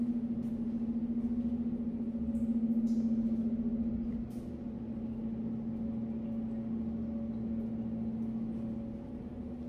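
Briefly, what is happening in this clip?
Steady single-pitched mechanical hum in a tiled restroom, rising and falling slightly in loudness, with a few faint clicks.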